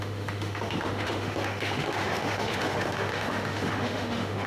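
Audience applause: dense, irregular clapping that builds about half a second in and thins out near the end, over a steady low hum.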